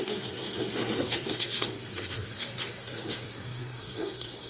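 Hot oil sizzling steadily around a crumb-coated noodle-omelette triangle deep-frying in a small metal pan, as the piece is lifted out on a slotted spoon. A few light clicks come through, the clearest a little under two seconds in.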